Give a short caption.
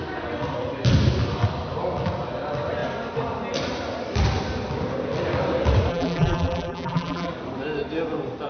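Balls thumping on a sports-hall floor, about six knocks spread unevenly, over background chatter.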